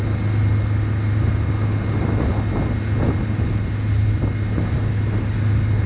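Open boat's engine running steadily under way, a constant low drone, with wind buffeting the microphone and water rushing past the hull.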